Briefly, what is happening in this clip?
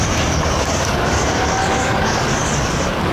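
Outdoor ambience: a steady low rumble of wind on the microphone.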